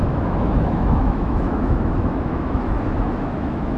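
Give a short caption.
Steady rolling noise of a bicycle ridden along stone paving.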